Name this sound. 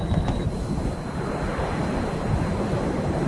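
wind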